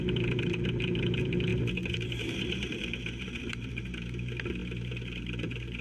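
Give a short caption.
Carrier Comfort heat pump outdoor unit running in its defrost cycle, a steady electric hum with a hiss above it as the iced coil steams.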